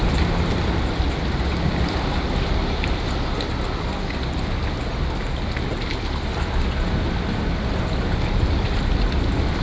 At the fishing port, Bird sound, Sound of the waves, tide, Dog barking